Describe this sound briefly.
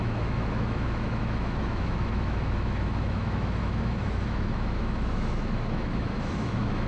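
Hankyu 7000 series electric train standing at a station: a steady hum from its onboard equipment with a few even low tones, and no rising or falling motor whine.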